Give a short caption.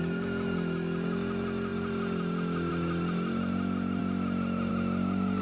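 1967 Volkswagen Beetle's air-cooled flat-four engine held at high revs during a burnout, its rear tyres spinning with a steady high-pitched squeal that slowly drops in pitch.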